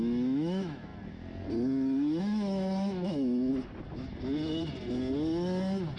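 Kawasaki KX100 two-stroke dirt bike engine revving under throttle. Its pitch climbs and drops back about four times as the throttle is opened and rolled off.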